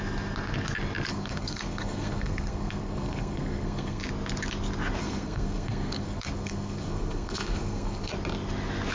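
Paper release backings being peeled off small foam adhesive pads on a card panel: faint, scattered little clicks, ticks and paper crinkles.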